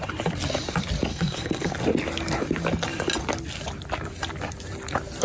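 Two dogs licking a plate clean: irregular wet tongue laps and small clicks of tongue and teeth against the plate.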